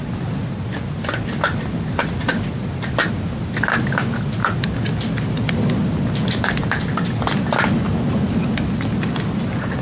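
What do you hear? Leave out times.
A puppy eating, crunching and chewing its food at a metal bowl: irregular sharp crunches and clicks.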